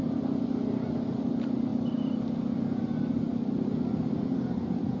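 The bow-shaped hummer (guangan) on a large Balinese kite droning steadily as the wind vibrates its taut string. It makes one unbroken low hum with fainter higher overtones.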